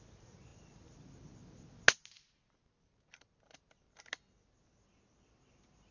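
A single sharp shot from a PCP air rifle whose springs, firing valve and hammer have just been changed, followed a second or so later by a few light clicks.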